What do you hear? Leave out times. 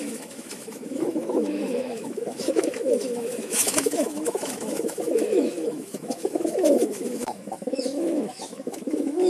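Several domestic pigeons cooing, their low, throaty coos overlapping almost without pause.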